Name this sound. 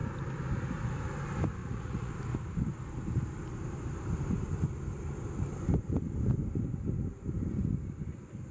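car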